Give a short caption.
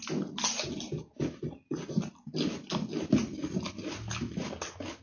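Close-up mouth sounds of a person eating rice and curry by hand.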